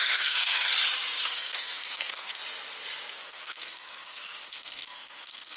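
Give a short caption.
Light metallic clinks, knocks and jangling from hand work in an engine bay and the engine hoist and its chain being moved.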